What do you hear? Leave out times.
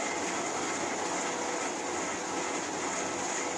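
Rubber coarse crusher and its draught fan running steadily: a loud, even mechanical noise with a high hiss running through it.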